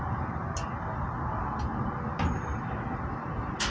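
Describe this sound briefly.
Scattered sharp clicks and knocks from wire and fasteners being worked against the truck cap's metal ceiling.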